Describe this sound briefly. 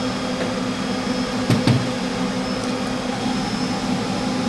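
Steady low hum and hiss of cooling fans in a projection booth.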